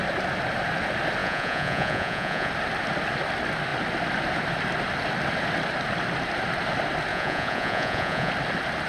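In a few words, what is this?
creek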